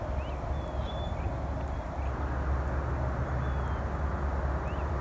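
Steady low rumble of open-air ambience with a few birds chirping faintly over it: short chirps and thin whistles scattered through.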